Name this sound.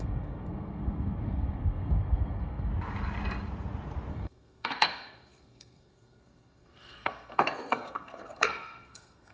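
cutlery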